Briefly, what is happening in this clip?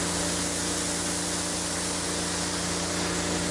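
Pressure washer running with a four-tip water broom spraying across concrete: a steady hiss of spray over the machine's even hum.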